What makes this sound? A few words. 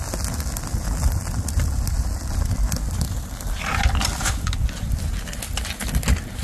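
campfire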